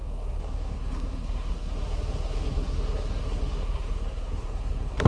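Jeep Cherokee's 3.2L V6 idling with a steady low hum. Near the end comes a sharp click as the rear door handle is pulled and the latch releases.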